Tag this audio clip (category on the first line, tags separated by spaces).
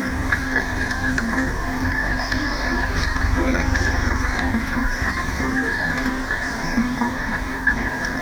Soundscapes > Nature
phenological-recording natural-soundscape data-to-sound raspberry-pi artistic-intervention alice-holt-forest sound-installation field-recording soundscape nature weather-data modified-soundscape Dendrophone